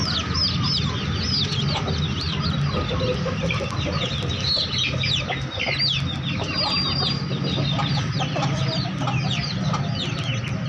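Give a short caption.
A flock of chickens clucking, with young chicks peeping over it in many short, falling chirps.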